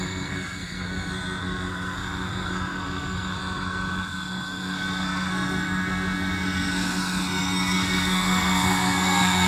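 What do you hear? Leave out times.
Radio-controlled scale Bell 212 (Huey) model helicopter in flight, its rotor and motor giving a steady hum of constant pitch.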